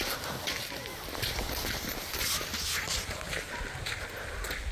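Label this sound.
footsteps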